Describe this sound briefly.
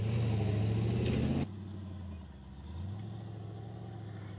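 Off-road 4x4 competition truck's engine revving up and down again and again as it crawls over rocks and concrete.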